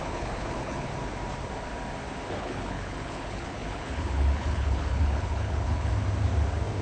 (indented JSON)
{
  "title": "Norient Office, Progr, Waisenhausplatz, Bern, Switzerland - construction site",
  "date": "2012-07-11 10:51:00",
  "description": "Construction site noises, machines, water, traffic at Kulturzentrum PROGR, just in front of the Norient Headquarters in Bern, Switzerland. Recorded on Zoom H4n by Michael Spahr (VJ Rhaps).",
  "latitude": "46.95",
  "longitude": "7.44",
  "altitude": "543",
  "timezone": "Europe/Zurich"
}